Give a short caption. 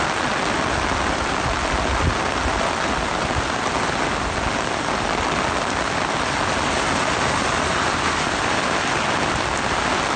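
Heavy tropical rain pouring steadily onto a paved street, a constant dense hiss of rain.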